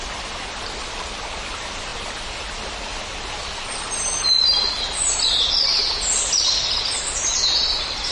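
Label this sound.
birds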